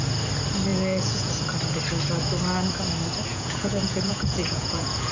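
Crickets chirring steadily and evenly, with a soft voice praying under them and a single short knock about two-thirds of the way through.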